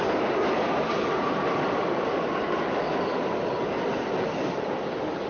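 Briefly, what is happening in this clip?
A New York City subway train running into the station.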